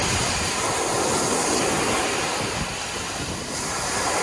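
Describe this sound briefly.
Ocean surf.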